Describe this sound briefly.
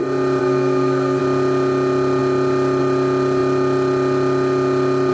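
Telehandler engine running at a steady speed, heard close up from the machine itself.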